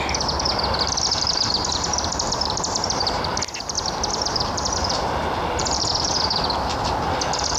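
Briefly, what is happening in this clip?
A flock of chimney swifts circling a roost chimney, calling in rapid, high chittering twitters, one burst after another, over a steady low background rumble.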